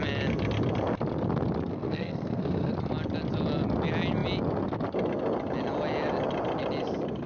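Loud wind buffeting the microphone on the deck of a moving motor boat, with the boat's engine running underneath. Brief voices are heard a few times.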